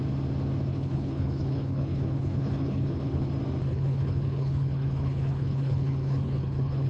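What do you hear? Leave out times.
Steady drone of a helicopter's engines and rotor, heard from on board.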